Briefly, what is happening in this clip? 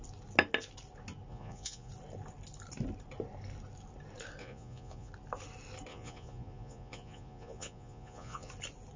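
A person chewing and biting grilled chicken close to the microphone.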